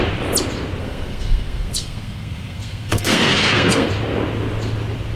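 JP15 AR-15 rifle firing single 55-grain .223 rounds during sighting-in: the echo of one shot fades at the start, and one sharp shot cracks about three seconds in, its echo rolling away over about a second.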